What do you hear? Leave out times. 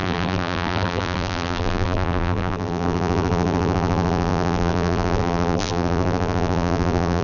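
Helicopter engine and rotor drone, steady.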